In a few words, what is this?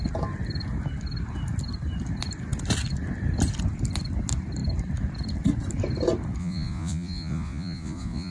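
cricket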